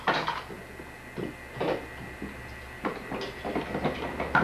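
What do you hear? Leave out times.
Toys knocking and rattling against each other and the sides of a plastic storage bin as a toddler rummages through it.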